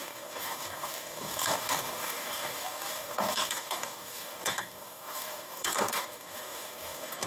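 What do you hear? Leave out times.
Minced beef, onion and green pepper sizzling in a metal pan while a spoon stirs in tomato paste, with irregular scrapes and clicks of the spoon against the pan.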